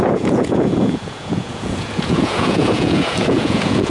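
Wind buffeting a handheld camera's microphone as a low rumbling rush, easing about a second in and building again toward the end.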